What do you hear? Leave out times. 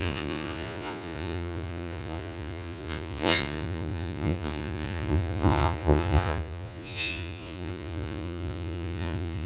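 A steady low machine hum.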